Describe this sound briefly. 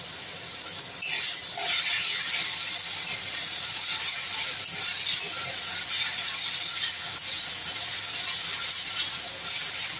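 Chopped greens sizzling in oil in a wok, with a steady hiss, while a metal spatula stirs them, scraping and knocking against the pan.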